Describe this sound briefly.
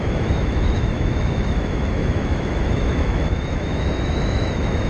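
Steady road noise of a moving car heard from inside the cabin: tyre and engine rumble with a thin high whine.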